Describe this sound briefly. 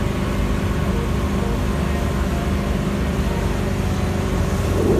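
Motorboat engine running with a steady low drone.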